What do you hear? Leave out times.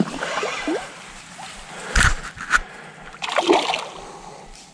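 A hooked chub thrashing at the surface close to the bank as it is played in on a spinning rod.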